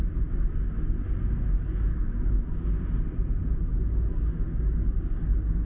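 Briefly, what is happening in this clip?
A car driving at highway speed, heard from inside the cabin: a steady low rumble of tyre and engine noise.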